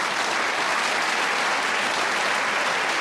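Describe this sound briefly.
Audience applauding after a punchline, a dense, steady clapping from a large crowd.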